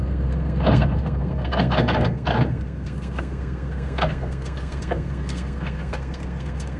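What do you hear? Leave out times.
Case IH Puma 165 tractor engine idling, a steady low hum, with scattered rustles and light knocks from footsteps and handling in the cut grass.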